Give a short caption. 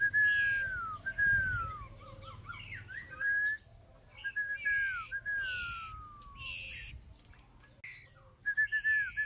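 Hand-fed fledgling songbirds begging with harsh, high chirps.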